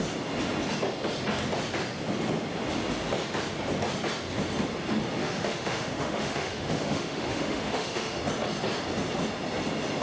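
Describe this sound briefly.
Container wagons of a freight train rolling past steadily, their wheels clicking over the rail joints in a continuous clickety-clack.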